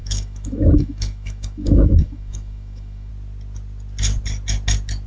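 Small clicks and soft knocks of screws and hardware being handled and fitted by hand into a laser engraver's controller mount. A few scattered clicks and two dull knocks come first, then a quick run of small clicks near the end.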